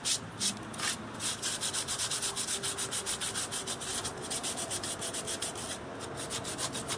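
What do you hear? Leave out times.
Hand-sanding fiberglass with a sanding block: quick back-and-forth scrubbing strokes that stop briefly a few times, with a sharp knock or two.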